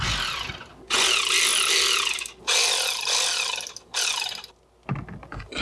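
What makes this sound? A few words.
cordless ratchet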